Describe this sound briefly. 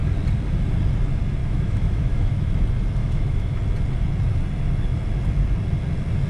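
A steady low rumble that wavers in strength.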